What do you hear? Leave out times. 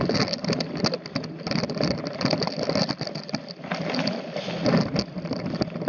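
Mountain bike rolling down a rooty dirt singletrack: steady tyre noise with a dense, continuous clatter of knocks and rattles from the bike over roots and stones, picked up by a camera mounted on the bike.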